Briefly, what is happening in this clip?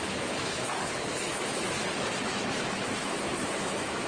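Freight train cars (covered hoppers and boxcars) rolling past close by: a steady rumble of steel wheels on the rails with continuous clatter.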